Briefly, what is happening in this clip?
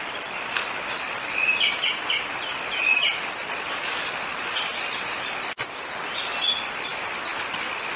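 Several birds chirping in short, scattered calls over a steady hiss.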